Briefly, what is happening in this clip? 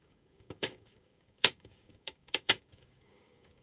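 Plastic screen bezel of an HP Chromebook 11a clipping into place as fingers press it around the lid's edge: a series of sharp clicks at irregular spacing.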